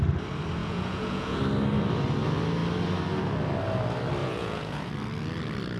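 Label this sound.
pit bike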